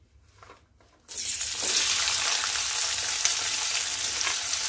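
Sliced onions dropped into hot oil in a kadhai: a sudden loud sizzle starts about a second in and carries on as steady frying.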